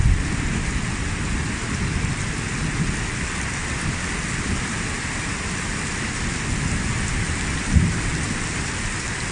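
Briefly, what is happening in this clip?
Thunderstorm: steady heavy rain hissing on pavement and roofs, with thunder rumbling low underneath.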